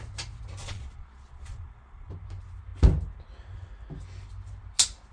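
Gloved hands handling a sealed cardboard trading-card box, with light rubbing and taps. A knock with a low thump about three seconds in, as the box is set down on the table, and a sharp click about five seconds in.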